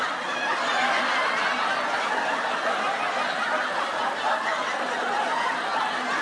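Steady laughter from many people, a canned laugh track following a punchline.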